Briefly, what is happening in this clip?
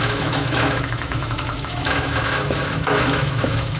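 Wooden spatulas scraping and knocking cooked chicken pieces out of a non-stick kadhai into a pan of masala gravy.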